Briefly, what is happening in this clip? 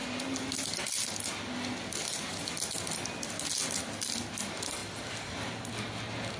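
Small clicks and soft rustles of fingers handling something small, scattered irregularly.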